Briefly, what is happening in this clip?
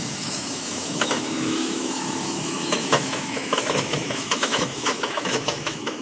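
Noodles frying on a large flat steel pan, with a steady sizzle under a metal spoon and utensil scraping and clinking against the pan. The clinks come often and irregularly.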